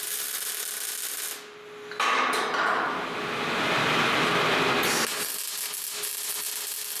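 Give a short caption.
MIG welder arc crackling steadily as steel filler plates are welded to a steel prop tube, with a steady hum underneath.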